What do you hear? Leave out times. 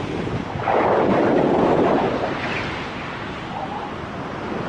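Ocean waves surging and washing over a rock ledge, with wind buffeting the microphone.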